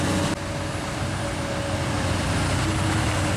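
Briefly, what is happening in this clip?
Dump truck engine running as the truck moves slowly past on a dirt road.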